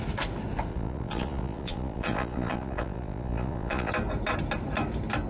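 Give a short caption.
Irregular sharp metallic clicks and taps as a hand works the fittings on an aircraft crew oxygen cylinder's pressure regulator.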